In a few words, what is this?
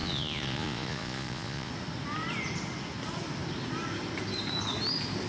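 bird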